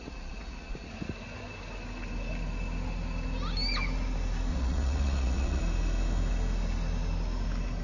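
Mercedes-Benz 380SEC's 3.8-litre V8 idling steadily, heard at its twin tailpipes, getting louder from about one and a half seconds in as they are approached. The exhaust has been freshly repaired of a leak. A bird chirps briefly about three and a half seconds in.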